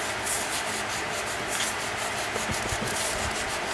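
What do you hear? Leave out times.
Bone folder rubbed back and forth over paper, smoothing down a glued paper panel: a steady dry scratchy rubbing.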